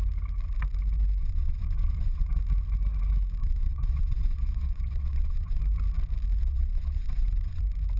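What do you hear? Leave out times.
IAME X30 125cc two-stroke kart engine running steadily at idle with the kart standing still, a dense low rumble heard through the chassis-mounted camera.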